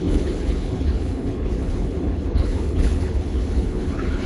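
Tatra KT4D articulated tram in motion: a steady, loud low rumble of wheels and running gear on the rails.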